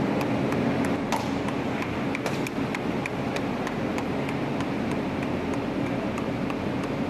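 A steady mechanical drone of machinery, with a string of sharp clicks, several a second, over the first half.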